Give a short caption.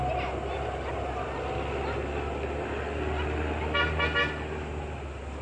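Car horn sounding over the noise of a car driving on a hill road.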